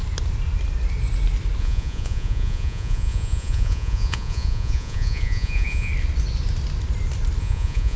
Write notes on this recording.
ambience at the edge of Śląski Park Kultury, Silesian Park, between Chorzów, Katowice and Siemianowice, distant traffic drone, light rain, very light flow of a little water stream, (Sony PCM D50, DPA4060)